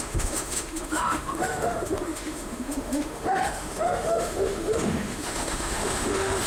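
Pigeons cooing in soft phrases that come about three times, roughly every few seconds.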